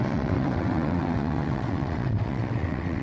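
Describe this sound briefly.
Road traffic on a city street.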